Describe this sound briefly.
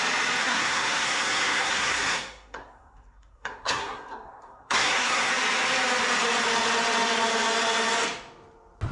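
ATV electric winch motor whining in several short runs, stopping and starting, as the plow-lift winch is worked.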